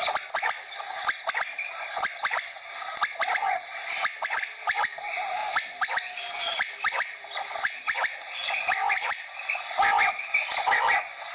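Quail calling: a continuous run of short, rapid repeated notes and clicks with no pause.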